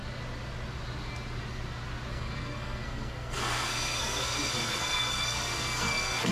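Steady mechanical hum. About three seconds in, a loud steady hiss with a high whine starts up and keeps going. A single knock comes about six seconds in.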